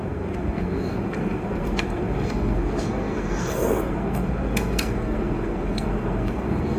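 A few faint, scattered clicks and taps of cutlery or fingers against a plate during a meal, over a steady low room hiss.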